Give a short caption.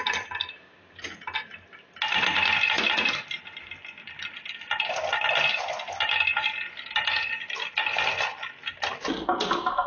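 Many small hard balls rolling and clattering down a wooden marble-run track, clicking against the wood and each other in a dense rattle. Later they come as separate sharp clicks and clinks as single marbles drop into a pile of marbles in a plastic toy dump truck.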